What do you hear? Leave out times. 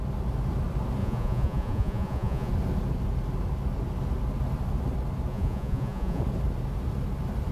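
Car engine and tyre and wind noise heard from inside the cabin while driving at speed around a racetrack, a steady drone whose engine note shifts in pitch now and then.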